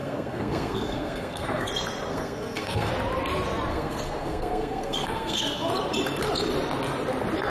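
Celluloid-type table tennis ball knocking off bats and the table: a handful of sharp, irregular clicks, most of them in the second half. Under them is a murmur of voices echoing around a large hall.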